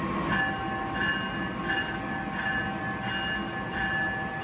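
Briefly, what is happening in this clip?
Amtrak Siemens ACS-64 electric locomotive pulling its train out of the station.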